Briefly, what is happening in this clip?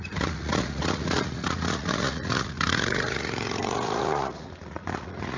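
Yamaha Warrior 1700's V-twin with a modified exhaust idling.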